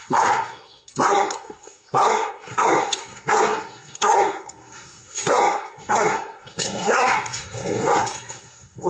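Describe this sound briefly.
A dog barking in three bouts.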